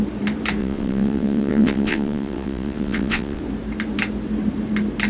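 Carriage-return lever of a Qwerkywriter typewriter-style mechanical keyboard being pushed and let go six times, each stroke a pair of sharp clicks, about one a second, over a low steady hum.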